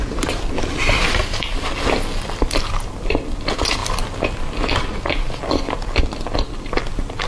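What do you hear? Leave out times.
Close-miked biting and chewing of a chocolate-glazed doughnut, heard as a steady run of sharp wet mouth clicks and soft crunching.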